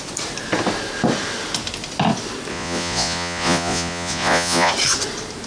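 A handful of light, short clicks and scrapes from a metal knife against a bowl and wire cooling rack as cream-cheese icing is scooped and spread onto a cookie.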